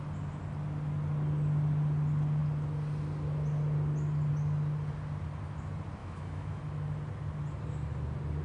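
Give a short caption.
Steady low engine hum, like a motor vehicle or machine idling close by.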